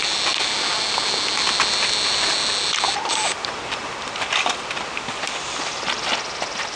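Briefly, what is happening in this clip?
A mare's and foal's hooves stepping on dry, sandy dirt: scattered light crunches and ticks.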